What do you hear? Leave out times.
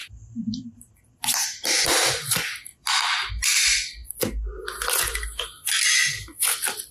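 Hands working soft modeling clay and a clear plastic mould.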